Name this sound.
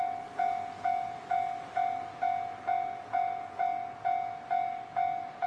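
level crossing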